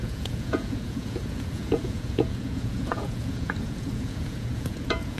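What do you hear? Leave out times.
Salmon frying in a pan over a campfire with a steady sizzle, while a spatula taps and scrapes against the pan about a dozen times in short, sharp clicks.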